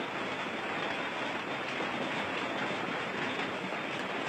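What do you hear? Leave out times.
Hailstorm: hailstones pelting the ground and leaves in a dense, steady clatter of countless tiny impacts.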